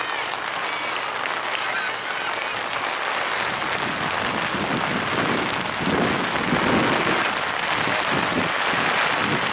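Heavy rain falling steadily, growing louder about halfway through.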